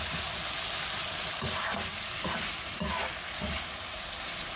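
Cubed potatoes in gochujang sauce sizzling in a nonstick frying pan as they are stir-fried, with a spoon scraping and turning them several times around the middle.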